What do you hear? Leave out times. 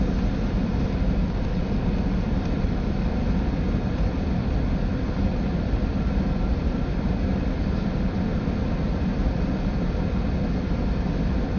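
Car engine and cabin noise heard from inside the car, a steady low rumble.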